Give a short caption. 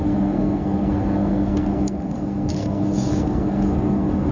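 Inside a Queensland Rail electric suburban train running along the track: a steady rumble of wheels on rail over a constant low hum.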